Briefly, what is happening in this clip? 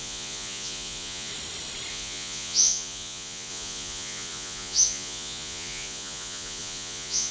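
Forest ambience: a steady high insect drone.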